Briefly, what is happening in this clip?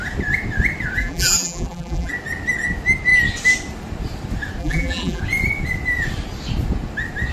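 Bird chirping.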